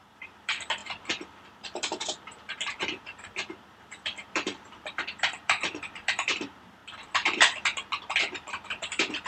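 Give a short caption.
Typing on a computer keyboard, a quick run of keystrokes. There is a short run.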